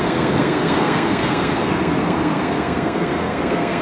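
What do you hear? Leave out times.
Boeing 737-700's CFM56-7B turbofan engines at take-off thrust during the take-off roll: a loud, steady rushing noise that holds an even level throughout.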